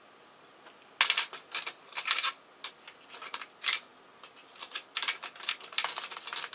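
Small metal Allen keys and screwdriver bits being handled: a click, then after about a second a run of irregular clinks, clicks and light jangles.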